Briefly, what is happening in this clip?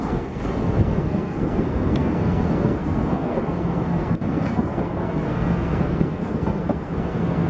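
Taiwan Railways EMU700 electric multiple unit moving along the station platform.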